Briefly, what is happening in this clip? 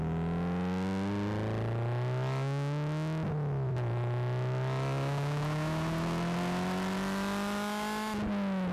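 Subaru Impreza STI's turbocharged boxer four through an A.R.T. titanium cat-back exhaust, pulling hard.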